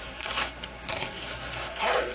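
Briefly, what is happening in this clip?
Packing tape being peeled off the plastic front of an indoor grill: scattered crackles and clicks.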